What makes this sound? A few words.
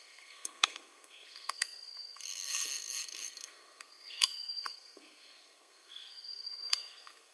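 slingshot rifle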